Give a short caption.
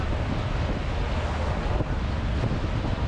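Wind rumbling on the microphone on the stern of a moving ferry, over the rushing of its churned-up wake and a faint steady engine hum.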